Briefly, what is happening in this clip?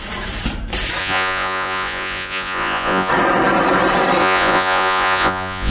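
Titanium 45 plasma cutter torch on a CNC plasma table cutting sheet metal, a steady loud hiss of the arc and air jet.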